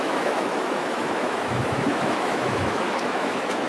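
The Virgin River rushing steadily through the canyon, a constant dense water roar. A few dull low thumps come around the middle.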